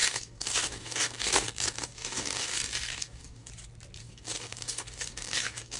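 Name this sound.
foil wrapper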